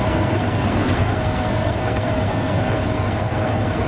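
A steady low rumble with a thin, even hum above it. It starts suddenly just before the pause and holds level throughout.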